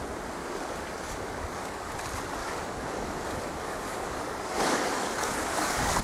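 Rough, choppy sea washing, with wind blowing across the microphone. The wind gusts harder from about four and a half seconds in.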